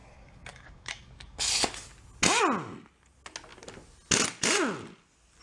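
Pneumatic impact wrench hammering on an engine's flywheel nut in four short bursts. After most bursts the air motor's whine falls in pitch as it spins down.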